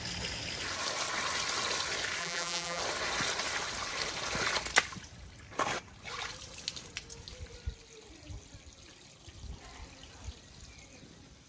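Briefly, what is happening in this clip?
Water from a garden hose splashing into a metal bowl of potatoes as they are rinsed.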